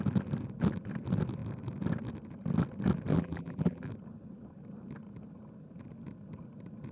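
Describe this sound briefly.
Wind rumbling on the microphone of a moving camera, with irregular louder gusts crackling over a steady low rumble.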